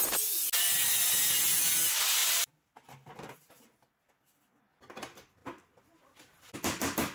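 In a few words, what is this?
angle grinder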